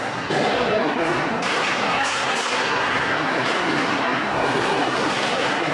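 Ice hockey play heard from behind the rink glass: steady loud rink noise with skates on the ice, and a few sharp knocks of sticks and puck.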